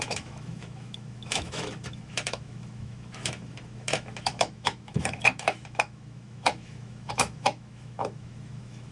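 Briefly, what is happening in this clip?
Porcelain ceiling lampholder clicking and clinking against its metal mounting screws and the electrical box as it is pushed up and twisted into its keyhole slots.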